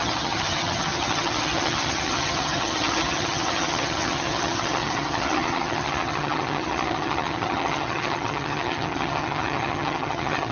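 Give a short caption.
A small tractor's engine running steadily, driving a PTO-mounted corn sheller, with the dense rattle and hiss of cobs being shelled as corn is fed into the hopper.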